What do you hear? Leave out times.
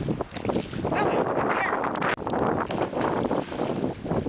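Water splashing and sloshing in a stock-tank pool as an American Water Spaniel swims and scrambles at the rim, with a few short, high-pitched calls over the splashing.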